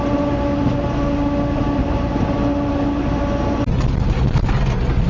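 Daihatsu Hijet kei truck heard from inside the cab while cruising: a steady engine and drivetrain drone with a whine in it. About four seconds in it changes abruptly to a lower running sound with rattles and clicks as the truck slows onto a driveway.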